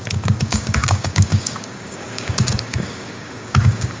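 Typing on a computer keyboard: a quick run of key clicks, a short lull in the middle, then a few more keystrokes and a louder pair of presses near the end.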